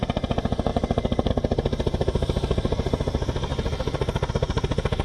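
Kamov Ka-31 helicopter in flight, its two stacked contra-rotating rotors beating in a rapid, even chop that holds steady.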